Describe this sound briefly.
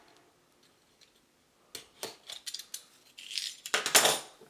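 Utility knife slitting the seal stickers on a cardboard phone box, with light clicks and scrapes.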